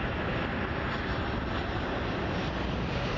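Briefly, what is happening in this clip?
Boeing 737 airliner's jet engines on approach, a loud steady rush with whining tones that slide lower in pitch as it passes.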